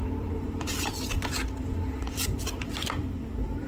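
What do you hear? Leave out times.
Pokémon trading cards being flipped through by hand, each card slid off the front of the stack with a short papery flick. There are about six flicks.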